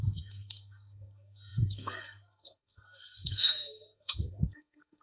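Close-up eating sounds: steamed crab meat being picked from the shell with the fingers, with scattered clicks and wet mouth smacks as he chews and sucks his fingers. There is a louder crackle about three and a half seconds in.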